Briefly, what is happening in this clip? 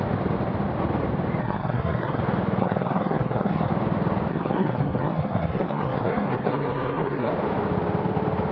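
Go-kart engine running steadily under the driver, heard from a helmet-mounted camera. Three brief, sharp, higher-pitched sounds cut through it at intervals.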